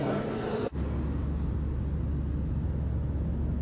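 Indistinct chatter and hubbub in an airport terminal, cut off suddenly about a second in by the steady low drone and hiss of an Airbus A320-family airliner cabin in flight.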